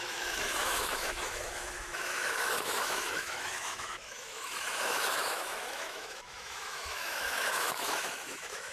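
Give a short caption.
WLToys 124019 RC buggy's electric motor whining as the buggy drives back and forth past the listener.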